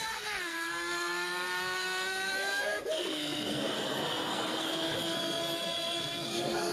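A man's voice imitating a Suzuki motorcycle engine at high revs: a long, steady whining note that dips slightly about half a second in, then a second, lower held note from about three seconds in, like a gear change.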